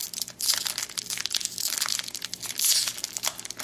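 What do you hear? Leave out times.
A baseball card pack's shiny wrapper crinkling as it is torn open and crumpled by hand.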